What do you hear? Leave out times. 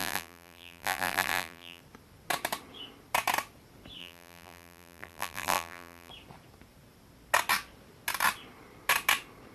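Schmidt & Bender 5-25x56 PMII riflescope turrets turned by hand: about fifteen short bursts of rapid clicking and rubbing, coming irregularly.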